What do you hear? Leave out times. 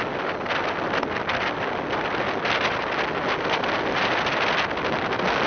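Wind rushing and buffeting on the microphone of a camera carried on a vehicle moving at highway speed, over road and traffic noise, with irregular gusty surges.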